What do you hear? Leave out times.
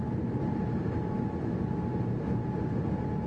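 Steady cabin noise inside a Boeing 787-8 airliner on approach with flaps extended: a low, even rush of airflow and engine noise, with a steady whine running through it.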